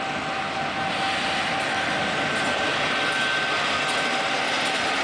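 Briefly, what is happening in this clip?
Passenger train pulling into a station: a rumble of wheels on rails swells as it approaches and passes.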